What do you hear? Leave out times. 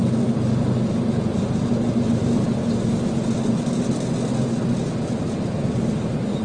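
Boeing 737 touching down and rolling out on the runway, heard from the flight deck: a loud, steady rumble of engines and wheels.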